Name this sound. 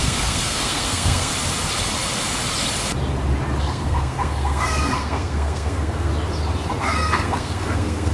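sprinkler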